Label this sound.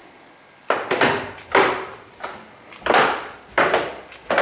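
wooden stairs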